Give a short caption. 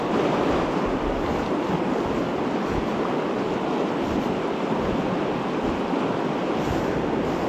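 Fast, shallow river water rushing steadily over a rocky bed, in a rapid stretch the angler is wading; a steady, even rush with no let-up.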